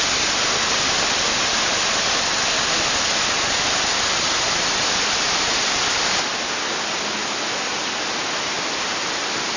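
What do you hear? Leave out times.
Small spring waterfall: water spilling in several thin streams over a layered rock ledge and splashing onto stones below, a steady rushing splash.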